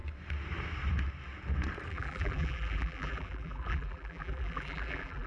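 Rustling and scraping as a plastic kayak is rocked and shifted in long grass, with scattered knocks on the hull, picked up loudly through a camera fixed to the kayak's bow.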